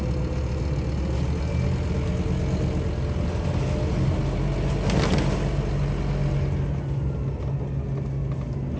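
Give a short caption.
Scania OmniCity bus's 9-litre Scania DC09 diesel engine and driveline, heard from inside the passenger saloon while the bus is under way.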